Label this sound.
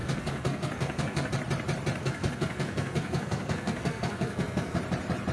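die cutting machine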